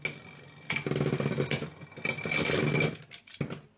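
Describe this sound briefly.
Light scattered clicks.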